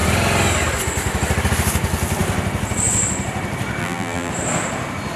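A small engine running close by with a rapid, steady pulse, typical of a motorcycle or auto-rickshaw engine idling in street traffic.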